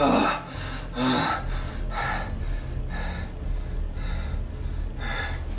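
A man gasping and breathing heavily, about one ragged breath a second, the first two the loudest and partly voiced, over a low steady hum.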